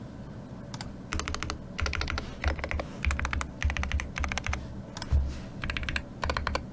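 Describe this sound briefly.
KBD8X MKII mechanical keyboard with Alpaca linear switches on a brass plate and GMK keycaps, typed on fast and continuously: a dense stream of keystroke clacks.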